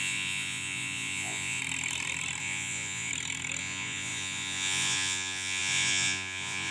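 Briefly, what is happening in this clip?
Antique tractor engine running.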